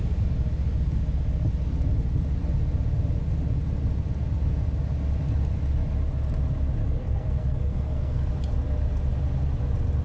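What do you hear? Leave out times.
A Piper Warrior's four-cylinder Lycoming engine and propeller run at low power, heard from inside the cockpit as a steady low drone during the landing rollout on the runway.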